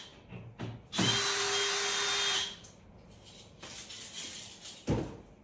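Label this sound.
cordless drill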